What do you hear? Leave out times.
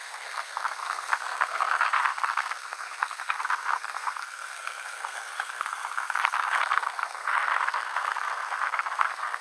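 Water rushing and churning past a small pontoon boat under way, with its wake splashing at the stern.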